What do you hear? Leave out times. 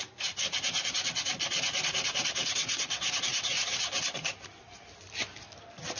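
120-grit sandpaper scraping over hardened body filler on a car panel in fast, even back-and-forth strokes. It comes in several bouts with short pauses between them.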